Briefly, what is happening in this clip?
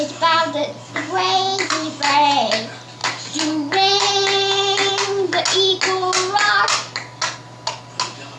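A young girl singing in drawn-out held notes, with frequent light clicks of plastic toy pieces being handled on a wooden table and a steady low hum underneath.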